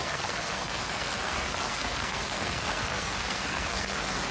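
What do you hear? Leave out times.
Heavy rain falling steadily, a dense even hiss of drops on hard surfaces.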